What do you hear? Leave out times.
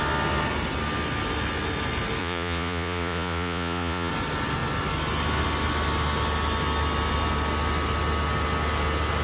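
CMS CNC glass work centre running, its spindle motor humming steadily with several fixed tones over a hiss.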